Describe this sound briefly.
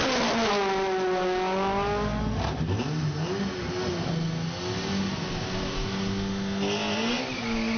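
Racing car engines revved hard.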